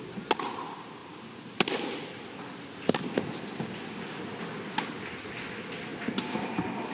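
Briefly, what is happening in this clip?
A long tennis rally.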